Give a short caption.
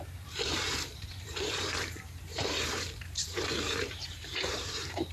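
Calf suckling at a cow's udder.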